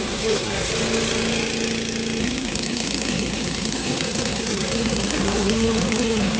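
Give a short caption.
SCAG Giant-Vac walk-behind leaf vacuum running.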